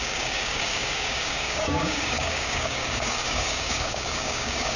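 Sliced okra frying in lard in a pan, a steady sizzle, with a spatula stirring through it and knocking lightly against the pan a few times.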